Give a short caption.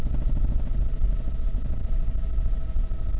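Helicopter in flight heard from inside the cabin: loud, steady rotor and engine rumble with a constant high whine over it.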